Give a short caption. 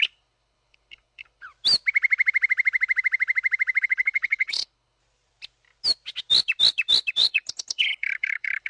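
Common nightingale singing.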